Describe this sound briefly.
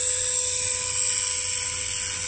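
Tiny electric motor and gearing of an H0f narrow-gauge model locomotive running along the track.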